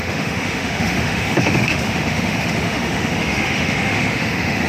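Steady rushing of wind and river water around a small wooden fishing boat, with a light knock about one and a half seconds in.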